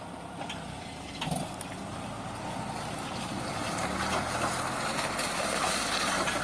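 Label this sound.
truck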